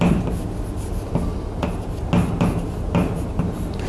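Chalk on a blackboard as characters are written, heard as a string of short, separate taps and scrapes, one per stroke.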